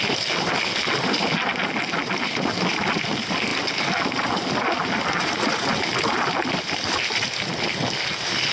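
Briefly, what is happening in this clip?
Mountain bike descending a rocky dirt trail: tyres rolling and crunching over dirt and stones, the bike rattling over rough ground, with steady wind buffeting on the camera microphone.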